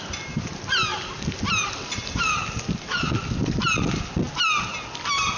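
Juvenile herring gull giving its thin, falling begging call over and over, about two calls a second, with some low thuds underneath around the middle.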